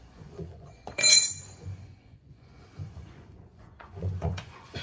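A sharp metallic clank with a high ringing tail about a second in, then scattered lighter knocks and clinks of steel, as a gear puller is worked with a spanner to draw a stuck taper-lock pulley off the lathe's motor shaft.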